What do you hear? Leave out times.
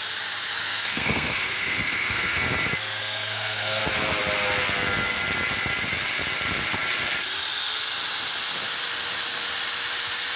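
Electric angle grinder with an abrasive cut-off disc cutting into a chrome motorcycle muffler.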